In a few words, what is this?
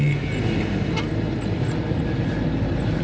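engine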